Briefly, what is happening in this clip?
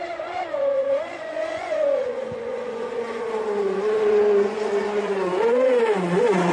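Norbert Kulmus HPR 135 radio-controlled racing boat running at speed, its motor note rising and falling with the throttle as it turns.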